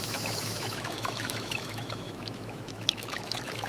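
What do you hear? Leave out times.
Underwater ambience on a reef dive: a steady watery hiss and gurgle with many scattered faint clicks and crackles.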